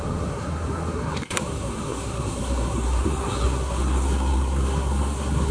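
Steady low rumble of outdoor background noise, with a brief dropout just under one and a half seconds in.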